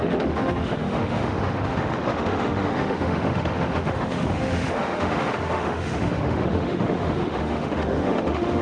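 Wind buffeting a handheld wired-earphone microphone in a steady, loud rumble, with traffic or vehicle noise mixed in.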